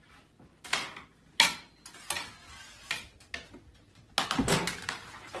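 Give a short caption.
Irregular knocks and clatter of household things, such as cupboard doors and objects on a kitchen counter, with a dozen or so short sharp sounds spread out and quiet gaps between them.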